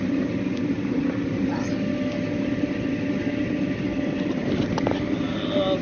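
A steady low mechanical hum with a faint tone above it, with faint voices briefly about two seconds in and again near the end.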